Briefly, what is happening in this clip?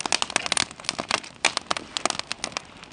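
Kindling fire of paper and wood shavings burning in a steel fire pit, crackling and popping.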